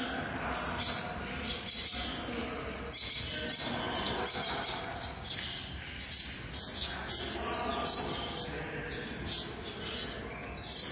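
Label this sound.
bird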